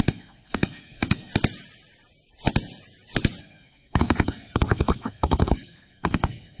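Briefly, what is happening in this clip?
Belt-fed machine gun firing short bursts of a few rounds each, about a dozen bursts with brief pauses between them.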